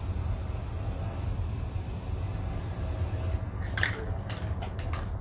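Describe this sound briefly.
Aerosol spray paint can spraying.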